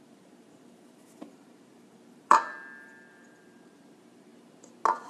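Kitchenware knocked once against a mixing bowl, about two seconds in, with a short ringing clink that fades, while flour is added to the dough; a couple of softer knocks near the end.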